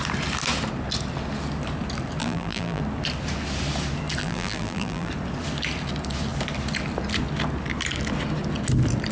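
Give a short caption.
A person biting and chewing crunchy food close to the microphone, with scattered crunches.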